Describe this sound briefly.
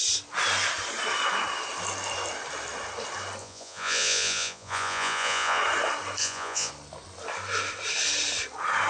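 Hot samgyetang broth ladled out of a simmering pot into a bowl.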